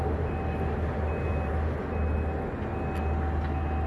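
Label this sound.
skid steer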